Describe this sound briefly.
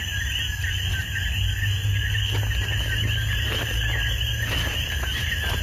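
Steady night chorus of crickets: a dense, continuous high trill, with a low rumble and a few faint ticks underneath.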